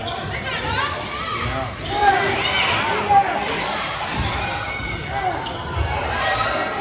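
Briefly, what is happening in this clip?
Basketball game sounds in a large gym: a ball bouncing on the hardwood floor and sneakers squeaking as players move, under spectators' voices.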